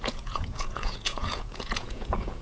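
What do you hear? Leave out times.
Close-miked eating: continuous biting and chewing, full of small crunches and mouth clicks.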